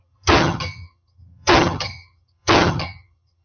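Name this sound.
gunshot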